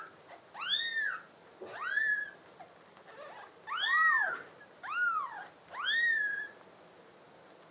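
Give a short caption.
Newborn kittens mewing.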